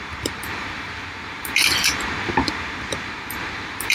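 macOS screenshot camera-shutter sound, twice: a short two-part click about two seconds in and again near the end.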